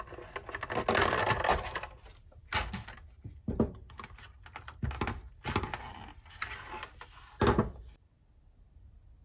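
Clear plastic blister packaging crackling and clicking as hand tools are pulled out of it, then a handful of separate knocks as the pliers, wire stripper and screwdriver are handled and set down on a wooden table, the last knock the loudest, near the end.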